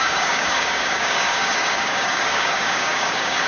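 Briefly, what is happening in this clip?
Plastic sheet extrusion line running: a steady, even machinery noise with a few faint steady tones.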